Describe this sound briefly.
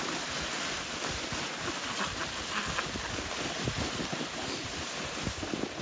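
Sledge sliding down a packed snow track: a steady hiss of the runners on the snow mixed with wind rushing over the microphone.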